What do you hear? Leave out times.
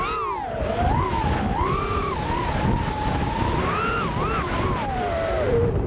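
FPV racing drone's electric motors and propellers whining, the pitch swooping up and down continually as the throttle changes through the turns.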